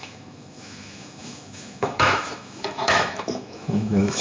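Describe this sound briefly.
Metal spoon and ladle clinking and scraping against a ceramic soup bowl.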